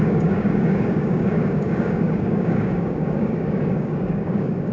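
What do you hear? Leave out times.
A passenger train rumbling across a bridge, its noise fading steadily as it moves away.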